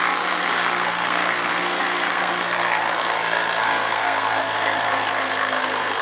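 DeWalt DCF809 Atomic compact impact driver hammering steadily under load as it drives a lag bolt into dry wood end grain through a socket. It stops suddenly just before the end when the run is timed out.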